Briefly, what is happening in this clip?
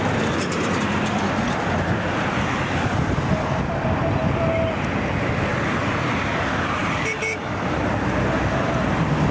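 Steady road traffic noise from cars and a motorcycle driving past.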